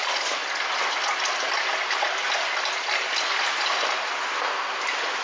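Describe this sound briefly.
Automatic transmission fluid draining from the drain hole of a ZF 6HP26 gearbox sump into a drain pan: a steady trickle and splash, flecked with small drips.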